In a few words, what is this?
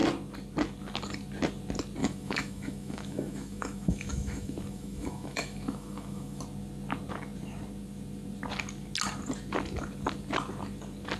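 chewing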